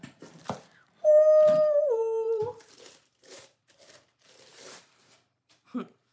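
A woman humming a held two-note "mm-mm", the second note lower, about a second in and lasting about a second and a half. Faint crinkling and rustling of packaging being handled runs around it.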